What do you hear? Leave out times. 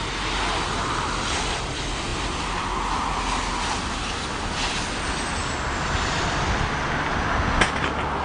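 Four-engine BAe 146-family regional jet on short final and touchdown.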